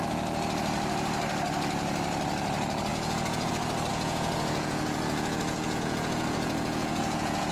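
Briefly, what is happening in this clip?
Victa Cortina 2 rotary mower's 125cc two-stroke engine running steadily.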